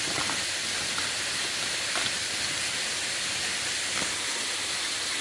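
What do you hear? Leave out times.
Steady rushing hiss of a nearby waterfall.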